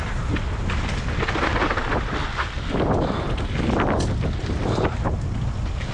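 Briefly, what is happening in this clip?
Wind buffeting the microphone over the rolling noise of a mountain bike's tyres on a loose, rocky dirt trail at speed, with scattered knocks and clatter from the bike hitting rocks and roots.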